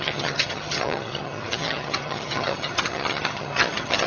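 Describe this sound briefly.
Plastic vacuum-bagging film crinkling and crackling in quick, irregular clicks as fingers press it down onto sticky bag sealant tape.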